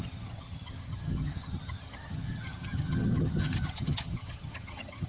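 Insects chirping in a steady, pulsing high trill, over low rumbling noise that swells around the middle and a few light clicks. The sound cuts out for a moment just after the start.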